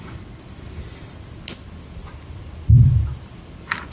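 A single sharp click of a small push-button switch on the light controller, switching the model plane's LED lights on, followed about a second later by a short low bump of the model being handled.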